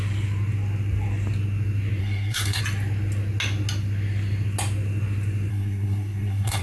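Metal spoon clinking against glass bowls as diced mango is spooned into a glass of custard: about seven light clinks, three in quick succession near the middle. A steady low hum runs underneath.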